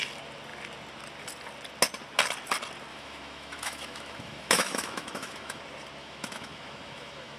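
Exhibition drill rifles being caught, slapped and brought down onto asphalt during a platoon's rifle routine: a scattering of sharp clacks and knocks, the loudest about a third of the way in and just past the middle, over a steady outdoor background.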